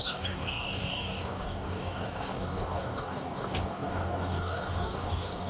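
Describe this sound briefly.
Tree swallow twittering.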